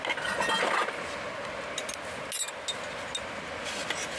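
A metal knife scraping and tapping inside a tin can as canned fish in tomato sauce is pushed out into an enamel bowl. There is a cluster of scrapes and clicks in the first second, a sharper click about two and a half seconds in, and a few light taps after.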